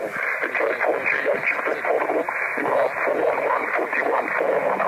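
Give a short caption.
A 10 GHz voice signal scattered off a rain cloud, heard through a Yaesu FT-817 transceiver. The voice is smeared into a rough, hissy buzz: the auroral sound of rain-scatter propagation.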